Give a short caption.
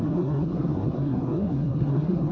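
Steady low rumble of a car in motion, heard from inside the cabin: road and engine noise.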